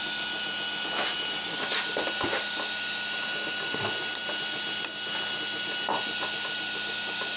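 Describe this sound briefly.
Anet A8 3D printer switched on and idle, its fans humming steadily, with a few short clicks as its menu buttons are pressed to scroll through the SD card file list.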